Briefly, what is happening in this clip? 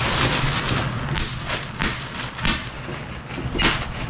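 Plastic packaging crackling and rustling as a box is cut open with a knife and unwrapped.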